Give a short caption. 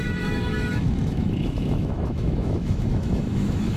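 Toyota Hilux rally pickup driving hard through deep sand.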